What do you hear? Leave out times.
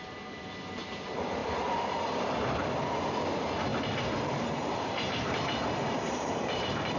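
Yellow-and-blue NS double-deck electric train passing over a single-track steel swing bridge.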